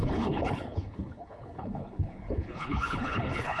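A spinning reel being cranked to winch up a hooked fish on a hard-bent rod, its gears whirring. The cranking stops for a second or two midway, then picks up again.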